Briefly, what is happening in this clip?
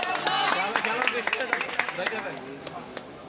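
Voices in a sports hall.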